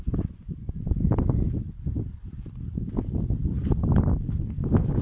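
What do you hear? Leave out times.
Footsteps in snow with low, uneven rumbling and buffeting on the phone's microphone as the person walks.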